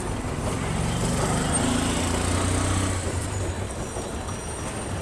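A small motor engine running close by, growing louder from about a second in and fading again after about three and a half seconds.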